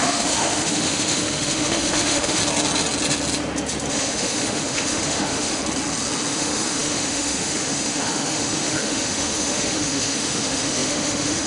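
Robotic wire-fed arc welder laying a weld bead on a steel scaffolding plank: a continuous, even crackle and sizzle of the welding arc over a steady low hum.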